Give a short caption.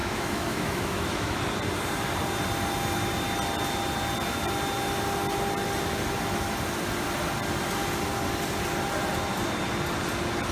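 Automatic-tool-change CNC router spindle milling grooves into a door panel, running steadily with a constant whine over the machine's dust-extraction noise.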